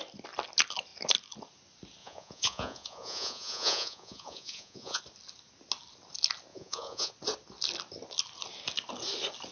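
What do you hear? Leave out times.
Close-miked mouth sounds of eating spicy instant noodles: continual wet chewing with many short smacks and clicks, and now and then longer slurps as noodles are drawn in.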